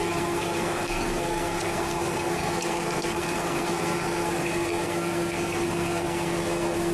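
Steady hum of reef aquarium pumps with faint dripping and trickling water and small scattered ticks.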